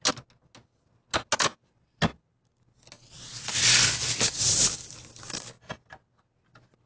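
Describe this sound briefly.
Panels of a Corsair Crystal 570X case being fitted back on.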